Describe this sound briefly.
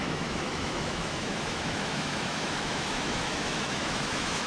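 Forest stream running: a steady, even rush of flowing water.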